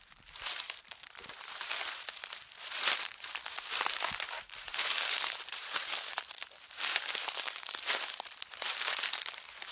Soundscapes > Nature
Steps on dry leaves. Recorded with a Zoom H1essential